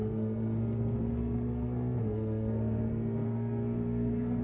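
Ford Mustang GT's 5.0 L V8 engine under way, heard from inside the cabin. Its pitch climbs slowly, drops suddenly about two seconds in, then holds steady.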